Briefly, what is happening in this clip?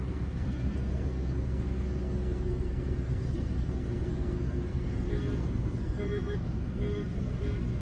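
Steady low rumble of a passenger van's engine and road noise, heard from inside the cabin while it drives.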